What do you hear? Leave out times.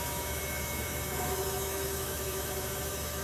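Nitrogen cylinders being charged on a filling manifold: a steady mechanical hum with a high hiss of gas flowing.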